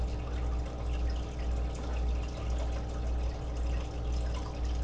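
Steady low hum with a faint even hiss: background noise on the mic.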